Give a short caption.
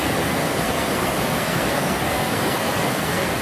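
Mountain stream rushing over boulders and small rapids.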